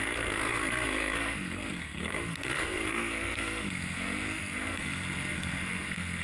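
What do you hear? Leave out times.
Motocross bike engine revving hard, its pitch climbing and dropping again and again as the throttle is worked around the track, heard from a helmet camera.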